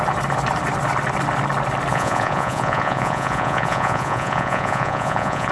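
Steady simmering hiss from a pan of chicken cooking on an electric stove, over a low steady hum.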